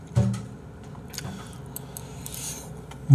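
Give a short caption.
Mouth-close eating sounds: chewing of fried rice, with scattered sharp clicks of a metal spoon against a stainless steel bowl.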